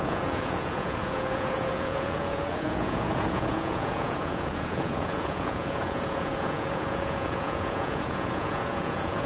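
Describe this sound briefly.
Police cruiser driving at about 120 mph: a loud, steady rush of wind and road noise.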